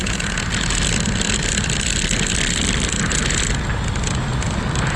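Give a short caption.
Wind buffeting the action camera's microphone, with tyre noise on asphalt, as a bicycle descends at speed.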